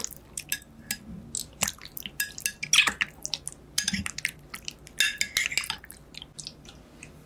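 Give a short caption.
Metal teaspoon breaking up set coffee jelly in a glass container.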